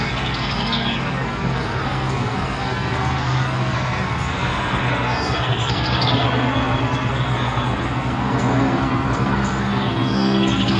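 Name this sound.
traffic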